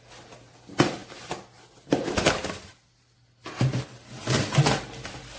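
Snap-on lid of a plastic food container being pried off: a sharp click about a second in, then two stretches of plastic rustling and scraping as the lid is handled.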